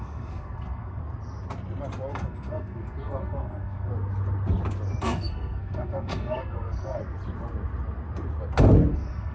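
The cab door of a 1979 Mercedes 307D camper slammed shut once, near the end, after a few lighter clicks and knocks, over a low steady hum.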